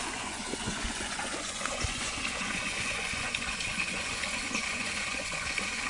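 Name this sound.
water splashing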